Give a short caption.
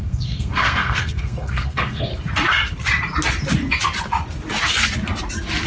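Short sounds from a small puppy, coming several times with quieter gaps between.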